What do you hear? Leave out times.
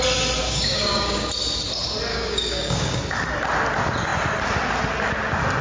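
Basketball game in an echoing gym: a ball bouncing on the hardwood court among players' indistinct voices and shouts.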